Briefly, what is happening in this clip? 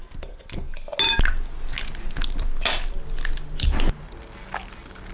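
Silicone spatula breaking up and working a block of mascarpone in a glass bowl.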